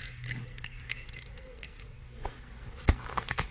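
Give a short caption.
Fishing rod and reel being picked up and handled close by: irregular light clicks and rustles.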